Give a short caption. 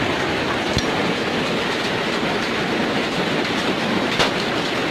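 Heavy rain and hail pelting down in a steady loud rush, with a few sharper cracks of single hailstones striking.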